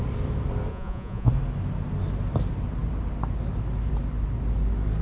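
A futsal ball being kicked on the pitch: a few short sharp knocks, about one, two and three seconds in, over a steady low rumble.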